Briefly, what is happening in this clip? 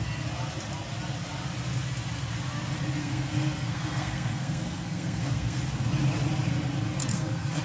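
Steady low rumble of road traffic.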